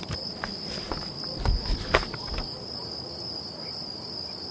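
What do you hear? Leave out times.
Crickets trilling steadily over a low background rumble.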